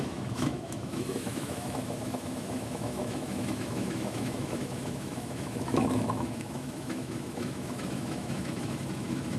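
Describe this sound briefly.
Beef-bone and carrot soup being ladled from a steel pot onto a plate with a plastic ladle: liquid sloshing and pouring, with a few short knocks of the ladle against the pot, over a steady low background hum.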